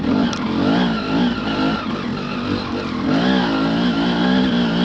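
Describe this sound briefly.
Enduro motorcycle engine being ridden hard off-road, its pitch rising and falling again and again with the throttle and gear changes.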